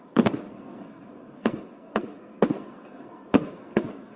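Aerial fireworks display: shells bursting in the sky in a run of about nine sharp bangs at uneven intervals, each dying away in a short echo.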